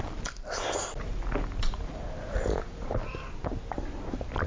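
Close-miked eating sounds: wet chewing and sharp mouth clicks, then sips and swallows of water from a glass near the end.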